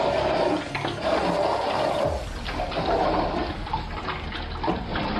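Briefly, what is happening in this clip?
A litter of puppies eating from plastic food bowls on a wooden floor.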